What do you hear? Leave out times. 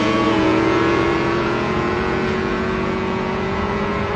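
A G80 BMW M3 Competition and a cammed C6 Corvette LS3 racing side by side at full throttle, heard from inside the M3's cabin. The engine note climbs steadily.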